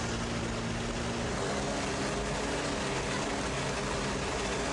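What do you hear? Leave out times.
Sherp all-terrain vehicle's diesel engine running steadily under load, heard from inside the cabin.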